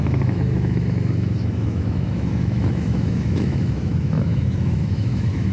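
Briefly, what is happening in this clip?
A procession of motorcycles, mostly cruisers, riding past one after another with their engines running loudly. Individual bikes' engine pitch glides up and down as they pass, over a continuous low rumble.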